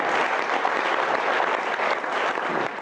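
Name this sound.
crowd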